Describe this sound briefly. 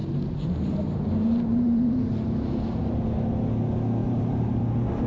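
Bass boat's outboard motor running at speed.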